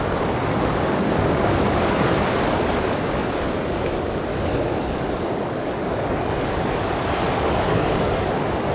永鎮海濱公園, Jhuangwei Township - Sound of the waves
In the beach, Sound of the waves
Zoom H6 MS+ Rode NT4
Zhuangwei Township, Yilan County, Taiwan, 26 July, 15:40